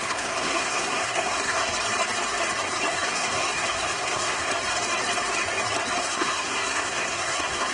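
Electric stand mixer running steadily, its flat beater churning crumbly streusel dough in a steel bowl.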